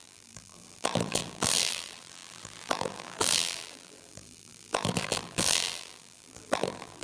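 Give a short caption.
ZF gearbox shift tower cycling through shifts on a test bench.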